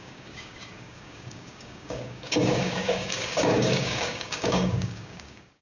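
A wooden spoon stirring dried guajillo and morita chiles and shrimp shells toasting in an aluminium pot: three strokes about a second apart, starting about two and a half seconds in after a faint start.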